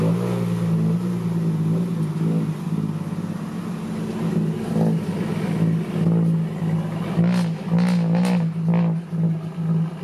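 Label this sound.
truck engine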